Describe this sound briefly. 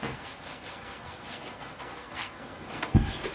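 Paintbrush strokes across the bottom of a panel door, a soft rubbing of the bristles on the wood.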